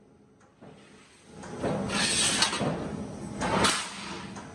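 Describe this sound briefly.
Flat steel strips and sheet clanging and scraping against metal at a sheet-metal shear: a series of loud, sudden metallic crashes and sliding scrapes.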